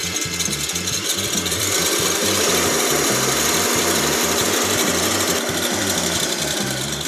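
Kenwood stand mixer running at high speed, whisking egg whites in its steel bowl as sugar is added: a steady mechanical whir. It grows louder about one and a half seconds in and eases off near the end.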